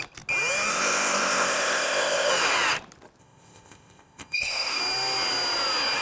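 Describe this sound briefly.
Cordless drill-driver driving screws through a steel corner bracket into pine board without pilot holes.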